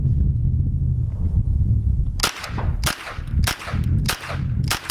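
Century Arms NAK9-X 9mm AK-pattern pistol fired semi-automatically: about six shots starting about two and a half seconds in, roughly one every half second and quickening near the end.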